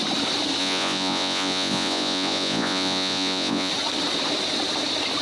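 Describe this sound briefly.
Shallow creek trickling over rocks, a steady rushing hiss.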